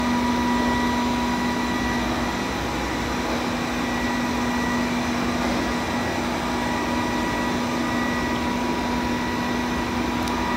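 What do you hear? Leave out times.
Robot vacuum cleaner running as it drives across a tiled floor: a steady motor whir with a constant hum.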